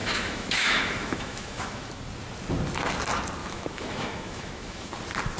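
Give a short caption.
Footsteps on old, rotted wooden railway ties: a few scattered knocks and brief scuffs of shoes on wood and loose debris, fairly quiet.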